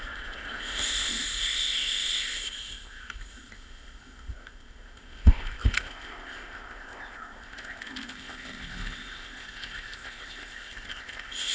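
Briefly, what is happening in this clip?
Scuba diver's regulator underwater: a hiss of breathing in.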